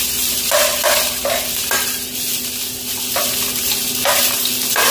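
Large shrimp sizzling in olive oil in a nonstick wok while a metal spoon stirs and turns them, the spoon clicking sharply against the pan about six times at uneven intervals. The shrimp are frying until golden.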